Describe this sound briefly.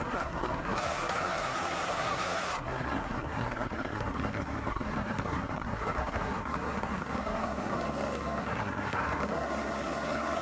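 A C5 Corvette Z06's LS6 V8 heard from inside the cabin, running hard at speed on track.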